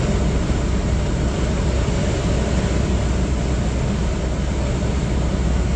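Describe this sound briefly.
Steady low drone of a car's engine and tyres on the road, heard from inside the cabin while driving at highway speed.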